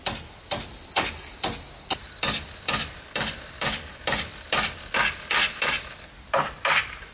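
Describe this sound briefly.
Claw hammer driving a nail into a wooden frame.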